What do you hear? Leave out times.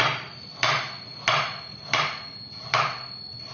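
Kitchen knife chopping a carrot on a wooden cutting board.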